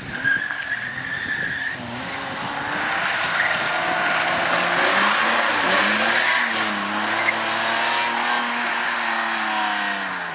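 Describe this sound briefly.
Rally car engine revving hard, its pitch rising and falling again and again as it is driven flat out around a tight course, with tyres squealing in the corners.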